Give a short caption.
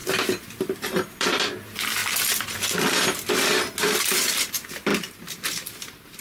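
Small steel gearbox parts and coil springs clinking and being set down on a steel chequer-plate workbench.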